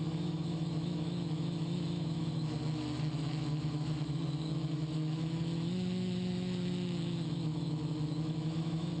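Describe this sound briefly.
Quadcopter's electric motors and propellers whirring steadily in flight, heard close up from a camera on the airframe.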